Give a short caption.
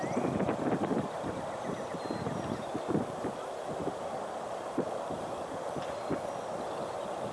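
Outdoor ambience of wind rumbling on the microphone, with birds singing short trilled phrases.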